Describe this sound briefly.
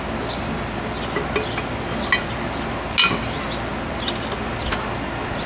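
Hand hammer striking a hot claw-hammer head on a ridged steel plate used as an anvil, forging it into a small hatchet blade.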